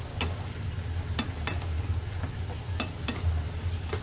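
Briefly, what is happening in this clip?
Spatula stirring and turning sliced vegetables and chicken in a nonstick frying pan, with irregular clicks and taps of the spatula against the pan over a faint sizzle and a steady low hum.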